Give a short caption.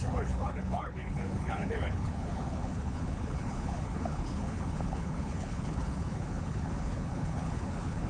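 Inside the cab of a 1983 Crown tandem bus: its Cummins 855 Big Cam inline-six diesel runs under way with a steady, loud low drone.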